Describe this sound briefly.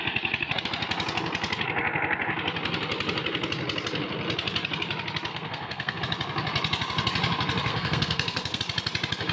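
Single-cylinder diesel engine of a two-wheel power tiller running steadily with a rapid, even putter as the tiller works through flooded paddy mud.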